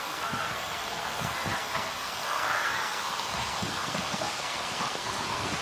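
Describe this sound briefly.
Soft, irregular thuds of a horse's hooves cantering on a sand arena.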